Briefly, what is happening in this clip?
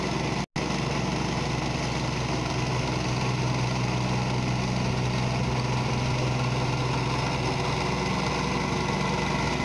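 Vibratory plate compactor's small engine running steadily as the plate is walked over freshly laid concrete paving tiles, shaking them down into their bed.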